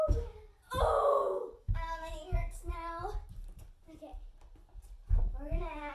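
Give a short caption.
Girls' voices calling out and chattering, with several dull thuds of feet landing on an inflatable tumbling mat.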